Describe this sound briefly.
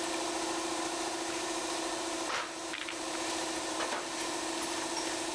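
Shop air compressor running with a steady hum.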